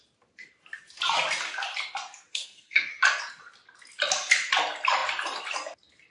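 Bath water sloshing and splashing in a plastic tub as a wet kitten is washed by hand, in uneven bursts that begin about half a second in and stop shortly before the end.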